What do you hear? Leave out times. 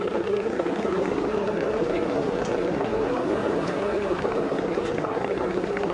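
Fordson tractor's four-cylinder engine running steadily under load as it pulls a mole subsoiler.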